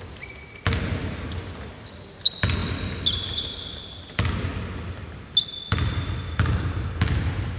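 Basketball bouncing on the court: a few slow bounces, then quicker ones in the last few seconds, with short high sneaker squeaks between them.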